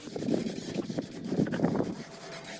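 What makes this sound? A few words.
spray gun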